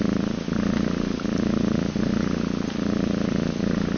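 Black-and-white cat purring steadily as it dozes, the purr swelling and easing with each breath about every second and a half.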